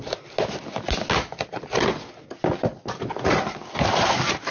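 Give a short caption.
A padded mailer being cut open and its contents unwrapped by hand. Packaging crinkles and rustles irregularly throughout, with several sharper tearing sounds.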